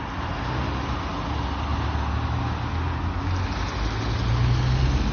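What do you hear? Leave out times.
Street traffic: a BKM-321 trolleybus rolling through a turn and cars passing, with a steady low rumble underneath.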